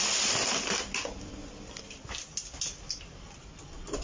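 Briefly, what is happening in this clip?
Handling noise at a refrigerator: a run of clicks, knocks and rustles as things are moved about.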